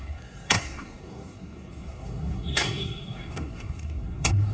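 Three sharp metallic clinks about two seconds apart as a pipe wrench grips and turns the steel drill pipe of a hand-operated soil-test boring rig, over a low rumble that grows louder near the end.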